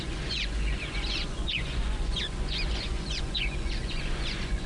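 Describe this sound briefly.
Many small birds chirping and calling in quick, short notes, over a faint steady low hum.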